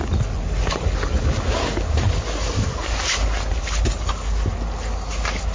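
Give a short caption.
Wind rumbling on the microphone, with scattered small clicks and light water sloshing while a hooked carp is played in on rod and reel.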